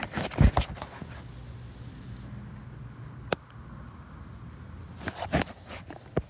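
Scattered knocks and scuffs of a handheld phone being moved and handled while walking. The loudest bump comes about half a second in, a single sharp click near the middle, and a few more knocks toward the end.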